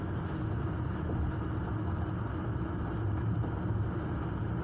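Steady low rumble of a car driving at highway speed, heard from inside the cabin: tyre and road noise with the engine running underneath, even throughout.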